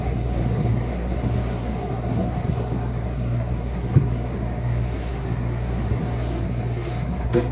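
City bus driving, heard from inside the passenger cabin: a steady low rumble of drive and road with a constant hum. There is one knock about four seconds in and a sharp click near the end.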